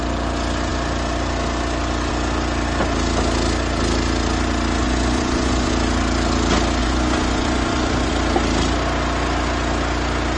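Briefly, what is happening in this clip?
An engine running steadily.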